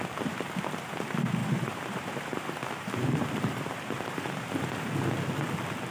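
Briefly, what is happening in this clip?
Heavy rain pouring steadily onto leaves and the ground, a dense patter of countless drops.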